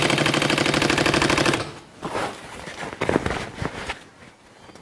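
Walking-foot sewing machine running a fast, even burst of stitches through fabric, stopping about two seconds in. After that comes quieter handling of the fabric, with a few clicks and rustles.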